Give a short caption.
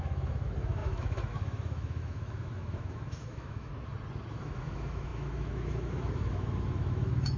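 Steady low rumble of road traffic.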